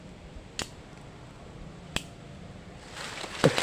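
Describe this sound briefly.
Dry leaves and twigs crackling and snapping underfoot and by hand.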